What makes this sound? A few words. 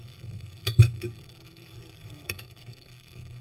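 steering wheel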